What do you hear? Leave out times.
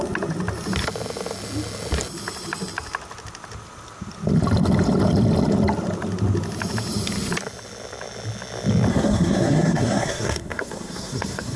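Underwater scuba breathing through a regulator.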